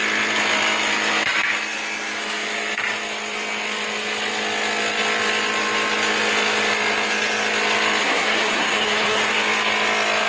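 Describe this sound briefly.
Bindi combination wood planer running under power: a steady machine hum with a rougher cutting noise over it, swelling and changing as boards are planed.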